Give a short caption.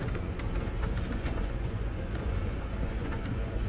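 Jeep driving slowly over a rough dirt track: steady low rumble of engine and tyres on the dirt, with scattered clicks and knocks from stones and rattles.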